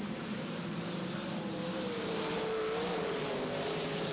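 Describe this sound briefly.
Winged sprint cars' V8 engines racing on a dirt oval: a steady, loud wall of engine noise whose pitch wavers as the cars work through the turns.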